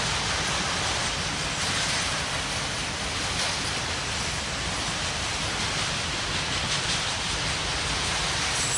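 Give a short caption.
Norfolk Southern freight train's autorack cars rolling past, a steady rumble of steel wheels on rail.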